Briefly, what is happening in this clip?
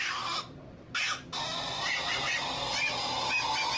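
Squealing, squawking reed sounds blown through a saxophone mouthpiece held to the lips, in rough bursts broken by short pauses.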